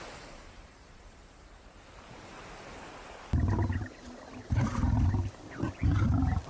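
Leopard growling: a series of about four loud, low, rough growls that begin suddenly nearly three and a half seconds in. Before them there is only a faint, steady hiss.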